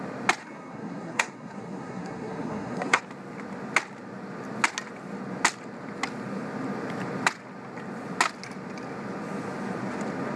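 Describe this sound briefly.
A steady rushing background noise.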